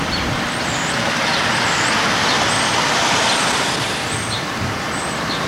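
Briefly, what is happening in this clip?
Outdoor traffic.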